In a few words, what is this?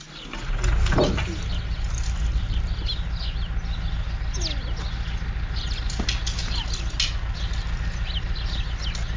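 birds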